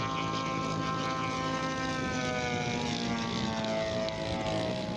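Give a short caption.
Engine and propeller of a giant-scale RC model warbird, revved up and down several times. The pitch drops sharply and climbs back again and again.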